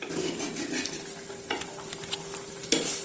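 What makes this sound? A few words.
stirring spoon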